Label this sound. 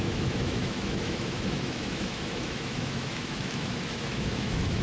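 thunderstorm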